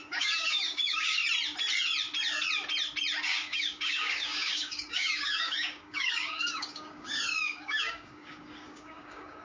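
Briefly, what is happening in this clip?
A mixed flock of sun conures and ring-necked parakeets squawking and chattering: many shrill, overlapping calls with only brief pauses.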